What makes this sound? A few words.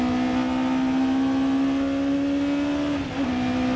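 race car engine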